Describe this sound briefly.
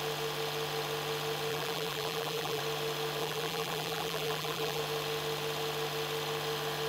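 Steady electrical hum, two unchanging tones over a faint hiss, the only sound on a silent 8mm film transfer.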